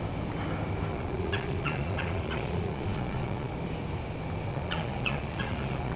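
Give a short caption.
A bird calling in short, clipped notes, in three brief clusters of a few notes each, over a steady high hum.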